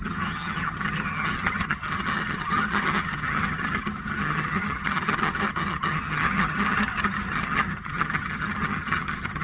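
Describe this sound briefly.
Radio-controlled truck driving through a shallow creek: its motor and drivetrain whine under throttle over water splashing and wind rush on the onboard camera. The noise dips out briefly a few times.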